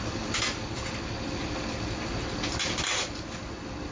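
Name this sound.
kitchen utensil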